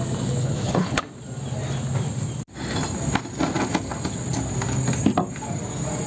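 Light metallic clinks and rattles of a collapsible wire-mesh crab trap being handled, over a steady low hum.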